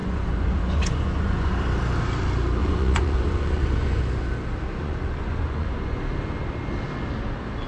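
Low, steady rumble of road traffic that swells to a peak about two and a half seconds in and then slowly eases, with two faint clicks.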